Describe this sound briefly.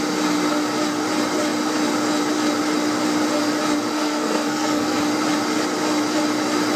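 Vitamix blender motor running with a thin coconut curry sauce in the jar.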